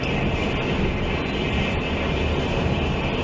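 Interior running noise of a Taiwan Railway Fu-Hsing express passenger coach travelling at speed: a steady, loud rumble of wheels on rail, with no distinct rail-joint clicks.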